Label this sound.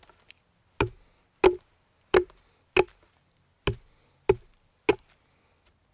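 hatchet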